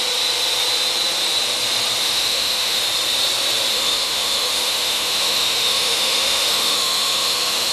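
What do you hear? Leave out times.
Parrot AR.Drone quadcopter in flight: its four electric motors and propellers make a steady high whine that wavers a little in pitch as it hovers and moves about.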